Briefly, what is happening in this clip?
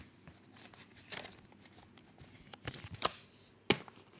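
Paper promotional inserts and a plastic VHS clamshell case being handled: intermittent paper rustling and crinkling.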